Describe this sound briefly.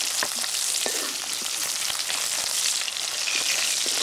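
Whole climbing perch frying in hot oil in a kadai, a steady sizzle, with scattered clicks and scrapes of a metal spatula turning the fish and lifting them out.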